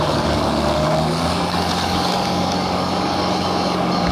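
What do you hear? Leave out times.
Rayco stump grinder running at speed, its cutter wheel grinding into a tree stump.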